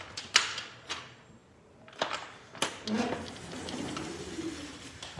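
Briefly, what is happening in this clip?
Scattered sharp knocks and clicks from a handheld phone being moved about while walking.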